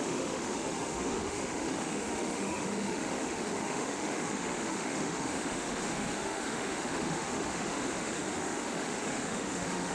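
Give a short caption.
Mountain river rushing and splashing over boulders in shallow white-water rapids, a steady, even rush of water.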